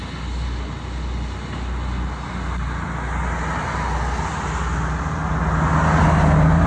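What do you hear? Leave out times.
A motor vehicle engine runs with a low, steady drone and a slow, even throb.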